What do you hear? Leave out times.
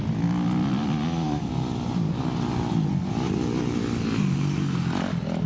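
Motocross motorcycles racing on a dirt track, several engines overlapping, their pitch rising and falling again and again as the riders open and close the throttle and shift through the gears.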